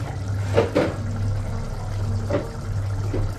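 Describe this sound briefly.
Steel pots simmering and bubbling on an electric stove, chicken cooking in the water it has released, over a steady low hum.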